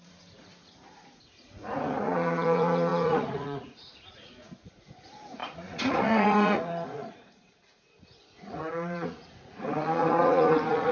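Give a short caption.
Several cattle mooing over and over, long drawn-out calls that often overlap one another, with a few sharp knocks in between.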